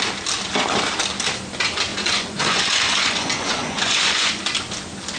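Hands squishing and pressing raw ground beef meatloaf mix in a pan lined with aluminum foil, with crinkling of the foil. The sound comes in short, irregular bursts, with two louder rustles about two and a half and four seconds in.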